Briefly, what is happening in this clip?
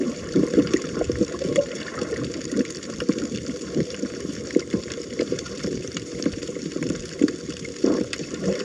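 Water running and splashing steadily, with many small spatters.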